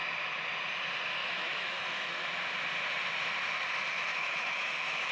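Airbus A321 jet engines running at taxi power as the airliner taxis closer: a steady whine and rush that grows slightly louder from about halfway through.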